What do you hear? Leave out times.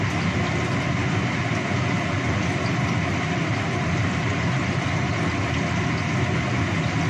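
Steady rushing noise of a two-burner gas stove running under a covered wok and a lidded pot while the food inside cooks.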